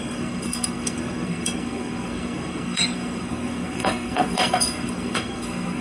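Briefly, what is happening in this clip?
Metal spoon clinking against a glass jar and a glass sundae glass as syrupy fruit is spooned out and dropped in: scattered sharp clinks.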